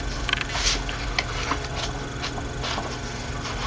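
Pages of a manga paperback being leafed through: a string of faint paper ticks and rustles, a few each second, over a low steady room hum.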